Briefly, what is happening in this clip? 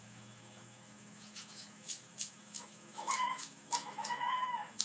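A knife chopping through a snakehead (murrel) fish on a wooden board.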